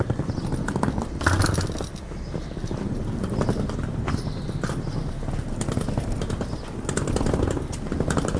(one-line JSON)
{"title": "St. Gallen (CH), walking with suitcase", "description": "walking with a trolley, changing subsoil (pebbles, concrete etc.). recorded june 8, 2008. - project: \"hasenbrot - a private sound diary\"", "latitude": "47.43", "longitude": "9.38", "altitude": "663", "timezone": "GMT+1"}